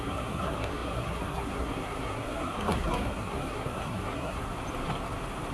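Steady road and engine noise of a car driving at about 33 km/h, heard from inside the cabin, with one brief knock about two and a half seconds in.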